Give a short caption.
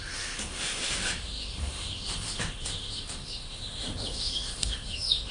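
A flock of young chicks peeping continuously, many short high-pitched cheeps overlapping.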